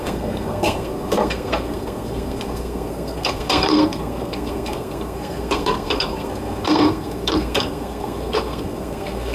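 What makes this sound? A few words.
canning jars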